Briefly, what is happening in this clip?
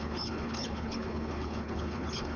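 Outdoor AC condensing unit running with a steady low hum, with many short, irregular high-pitched chirps and ticks scattered over it.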